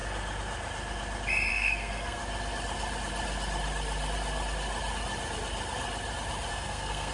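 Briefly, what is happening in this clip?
Diesel train engine idling steadily with a constant low hum.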